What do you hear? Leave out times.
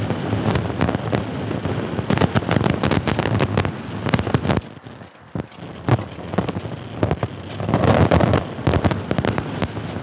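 Raindrops hitting the microphone while riding a motorcycle in the rain, making irregular sharp cracks and pops over a steady rush of wind and road noise.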